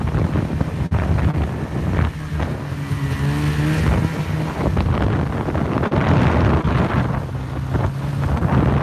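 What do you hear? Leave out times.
Snowmobile engine running at speed.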